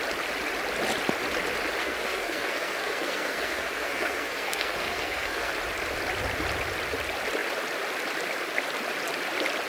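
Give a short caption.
River water rushing steadily over stones.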